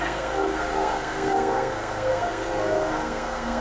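A steady low hum of an engine or motor running in the background, with faint even tones above it.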